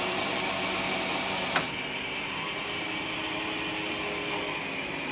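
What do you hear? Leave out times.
Analog Märklin H0 model locomotive motors whirring steadily as trains run on the layout.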